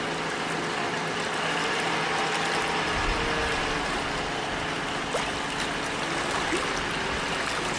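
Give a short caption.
Steady hum of marine diesel engines from a tugboat working a container ship, several fixed tones over a wash of water and wind noise.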